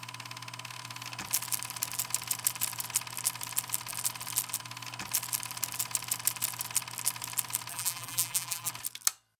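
A steady machine-like hum with a rapid, even clicking joining it about a second in, like a small mechanism running; it cuts off suddenly near the end.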